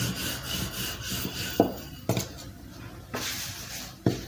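Wooden rolling pin rolling over chapati dough on a floured countertop: a steady rubbing sound, then a few sharp knocks in the second half.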